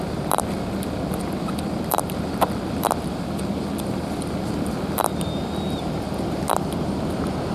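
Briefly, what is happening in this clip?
Red-eyed pufferfish (akamefugu) grinding its teeth: a dense run of faint fine clicks.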